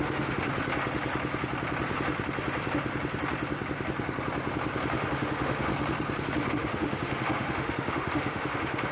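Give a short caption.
Engine-driven circular saw ripping a coconut-palm trunk into planks.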